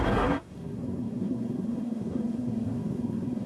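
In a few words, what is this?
elevator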